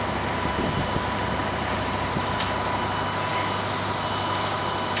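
Steady mechanical drone with a constant high-pitched whine, with two faint clicks partway through.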